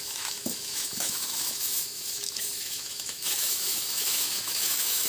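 Hands rustling through a plastic basin full of freshly picked bứa leaves and stuffing them into a plastic bag that crinkles, with a couple of light knocks early on and louder rustling from about three seconds in.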